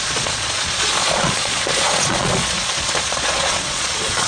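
Fried rice with vegetables and smoked herring sizzling in a wide stainless steel pot while being stirred vigorously, the utensil scraping and knocking against the metal now and then.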